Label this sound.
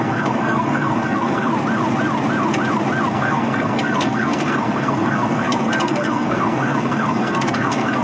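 police siren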